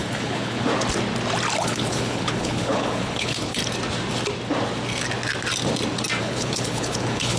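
Cleaver tapping and scraping on a wet wooden chopping block as a milkfish is cut, with wet squishing of the fish, in irregular sharp clicks, one louder knock a little before the middle. A steady low hum runs underneath.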